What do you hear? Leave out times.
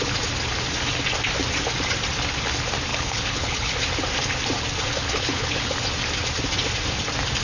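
Steady rain sound: an even hiss scattered with many small drop ticks, holding level without a break.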